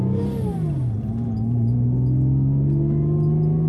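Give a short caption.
Supercharged Mazda MX-6 engine accelerating through the gears, heard from inside the cabin. Its pitch climbs steadily and drops at each of several upshifts. Each shift brings a short sharp hiss as the Greddy Type S blow-off valve vents.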